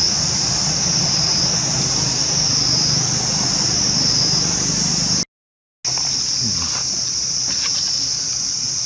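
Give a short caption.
Steady high-pitched insect chorus.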